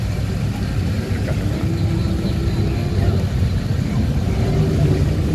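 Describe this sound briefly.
Car engines accelerating away one after another, each rising in pitch and dropping back through the gears.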